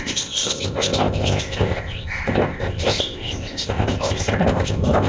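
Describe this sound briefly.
Birds chirping in short, repeated calls, with a faint low hum underneath.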